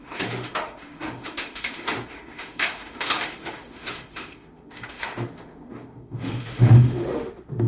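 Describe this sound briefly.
Handling noise of a PC case's front-panel connector cables being pulled out and sorted: a run of light clicks and rustles.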